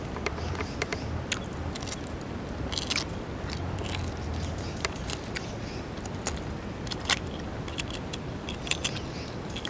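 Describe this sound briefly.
Close-up eating sounds.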